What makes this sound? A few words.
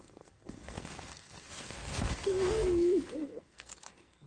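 plastic sack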